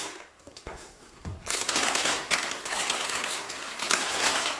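Brown kraft packing paper rustling and crinkling as it is handled and pulled out of a cardboard box, a dense run of crackles starting about one and a half seconds in.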